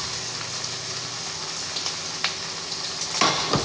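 Turkey bacon sizzling in a frying pan, a steady hiss with a few light clicks. A sharp knock near the end is the loudest sound.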